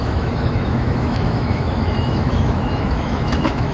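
Steady low outdoor background rumble, with a single sharp click about three and a half seconds in.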